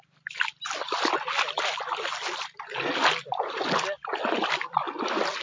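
Bare feet splashing through shallow water, then water trickling and dripping off a freshly hauled cast net, in short irregular splashy bursts.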